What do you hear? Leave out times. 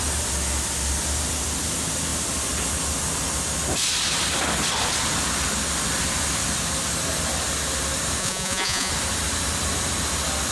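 Thermoforming machine running.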